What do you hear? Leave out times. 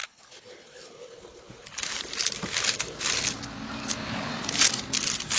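Plastic cling film and baking paper crinkling and rustling as hands unwrap and handle tart dough, in two loud stretches.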